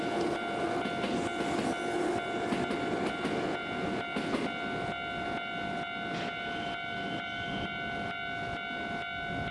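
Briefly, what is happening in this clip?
Japanese level-crossing warning bell ringing steadily.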